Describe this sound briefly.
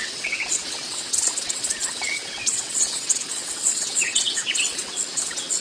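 Coppery-headed emerald hummingbird calling: an irregular, rapid run of short, sharp, high-pitched chips, over a steady high insect hum.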